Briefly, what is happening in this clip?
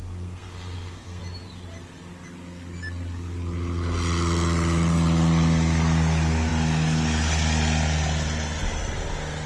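Light-aircraft engine running steadily at idle.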